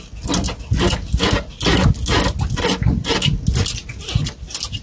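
A fishing handline being wound by hand onto a round spool: a quick run of faint strokes, about three a second.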